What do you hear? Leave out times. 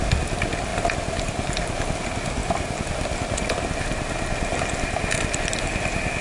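Muffled underwater hush picked up by a submerged camera.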